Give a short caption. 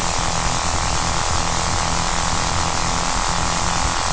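A steady low hum with evenly spaced overtones, flickering quickly in level but never stopping.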